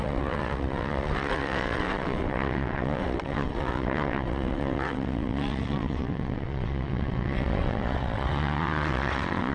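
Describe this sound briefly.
Dirt bike engine, ridden hard around a motocross track, loud and close. The pitch repeatedly climbs as the rider accelerates and drops as he backs off or shifts.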